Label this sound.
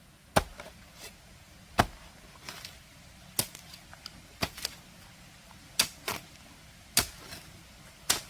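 hoe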